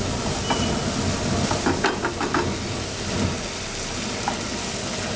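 A spatula stirs and scrapes chicken pieces in a thick spinach and cashew-paste gravy around a nonstick frying pan over a gas flame, with the food sizzling. Short scraping knocks cluster in the middle, over a steady low kitchen rumble.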